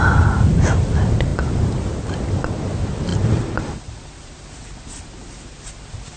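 Fingertips rubbing and scratching a furry microphone windscreen, a close, low rustling rumble with a few sharp clicks. About three and a half seconds in it drops to faint, light brushing.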